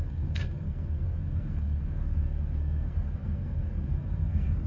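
Steady low rumble of a moving car, heard from inside the cabin through a phone's microphone, with one short click about half a second in.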